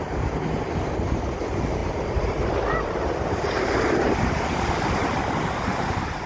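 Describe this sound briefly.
Ocean surf washing onto a sandy beach, with wind rumbling on the microphone.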